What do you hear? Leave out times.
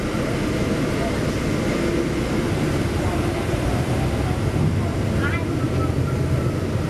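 Inside a NABI 416.15 transit bus under way: steady engine and road noise.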